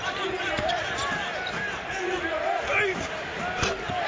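Basketball game on a hardwood court: sneakers squeaking and the ball bouncing over a murmuring crowd, with one sharp knock near the end.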